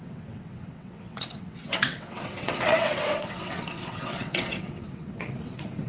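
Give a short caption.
A steel spoon stirring thick kadhi in a steel pan, clinking sharply against the pan several times.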